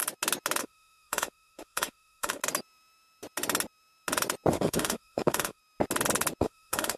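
A hand tool worked at a mountain bike's headset, on a stubborn headset being loosened for removal: more than a dozen short bursts of rapid clicking, each lasting a fraction of a second, with brief pauses between.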